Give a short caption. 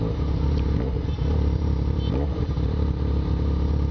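Yamaha XJ6 inline-four motorcycle engine with an open, baffle-less exhaust, heard while riding.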